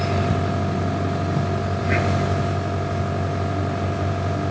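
Steady background hum made of several fixed tones, like electrical or equipment drone picked up by the microphone, with a faint click about two seconds in.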